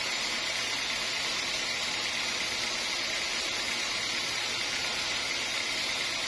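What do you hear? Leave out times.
Sawmill band saw running as its blade cuts lengthwise through a dense-grained teak beam.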